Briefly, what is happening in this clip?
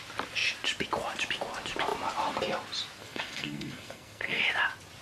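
A man whispering close to the microphone, with a few short sharp clicks.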